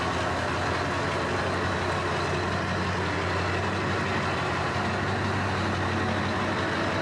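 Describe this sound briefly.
Scania R500 V8 truck engine with an open, unsilenced exhaust pipe idling with a steady deep rumble, growing gradually louder.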